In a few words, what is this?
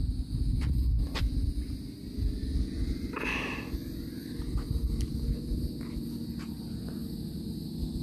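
RC plane motor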